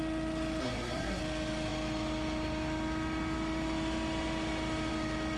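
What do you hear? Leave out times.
Windstorm stand-on leaf blower running steadily as it is driven over the lawn, blowing grass clippings: a loud, unbroken engine drone with a constant whine from the fan.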